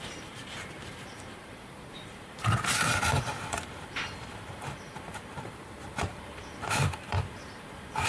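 Handling noise from a car engine control unit's housing being set down and shifted on a plastic bottle: a cluster of clicks and clatters about two and a half seconds in, then a few single sharp knocks.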